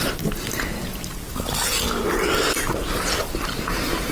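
Close-up eating sounds of juicy melon and watermelon: soft wet bites and chewing with small scattered clicks.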